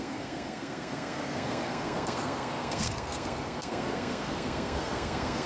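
River water rushing steadily over a shallow stony bed, with a few brief high ticks about two to four seconds in.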